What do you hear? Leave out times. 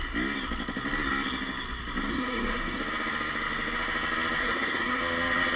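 Dirt bike engine running under load, its pitch rising and falling over and over as the throttle is opened and closed.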